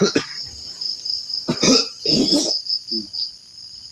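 Crickets chirring steadily in the background, broken by a few short human voice sounds like coughs or brief exclamations near the start and about two seconds in.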